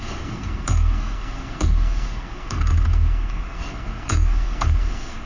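Computer keyboard keystrokes pressed one at a time, with a second or so between them and a quick little cluster of clicks near the middle, over a faint low hum.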